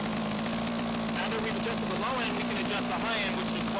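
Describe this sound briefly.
HPI Baja 5B's small two-stroke petrol engine idling while its low-speed carburettor needle is turned.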